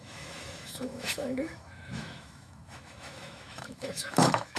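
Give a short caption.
Brief muffled voices and handling noise.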